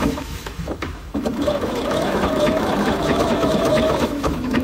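Bernina computerised sewing machine stitching a decorative stitch, starting with a few short clicks and then running steadily from about one and a half seconds in until just before the end.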